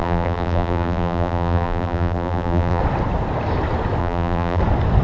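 Steady rush of choppy waves around a kayak, with wind rumbling on the microphone.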